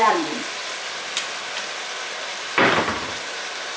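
Ground beef sizzling in a pot on the stove with a steady hiss. Right at the start a voice gives a short falling hum, and about three seconds in there is one loud knock.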